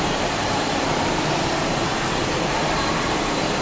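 Steady background noise: an even rushing hiss with no distinct events, like a running fan or room machinery.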